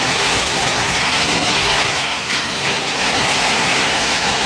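Hailstorm: heavy rain mixed with small hail pouring down in a dense, steady hiss.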